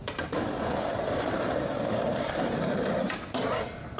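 Skateboard wheels rolling on pavement, a steady rumble that builds slightly, with two sharp clacks of the board about a third of a second in and two louder clacks a little after three seconds in, when the rolling stops.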